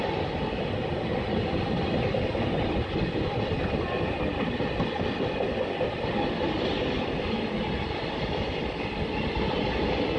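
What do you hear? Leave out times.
Freight train running past.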